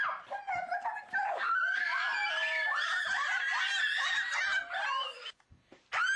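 A group of girls screaming and shrieking at once, high-pitched, with laughter mixed in; after a short break, one long loud scream starts near the end.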